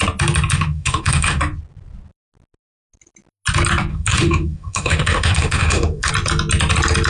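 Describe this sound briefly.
Computer keyboard being typed on in quick bursts of keystrokes.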